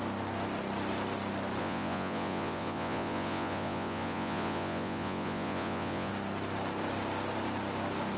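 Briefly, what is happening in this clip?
Airboat's engine and air propeller running steadily at speed.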